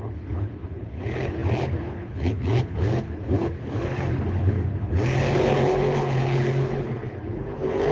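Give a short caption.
Monster truck's supercharged V8 revving hard again and again, its pitch sweeping up and dropping off as the throttle is worked, with a noisy arena haze behind and sudden jumps in sound between takes.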